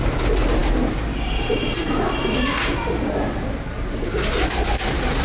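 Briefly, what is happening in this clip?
Domestic pigeons cooing over and over.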